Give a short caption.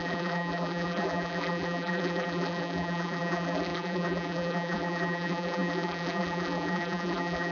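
Aluminium rod extrusion machine line running: a steady machine noise with a constant high-pitched whine.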